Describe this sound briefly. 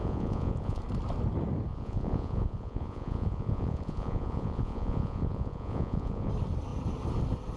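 Heavy wind buffeting on the camera microphone of a mountain bike rolling down a dirt trail, with the rumble of the tyres on the packed dirt underneath.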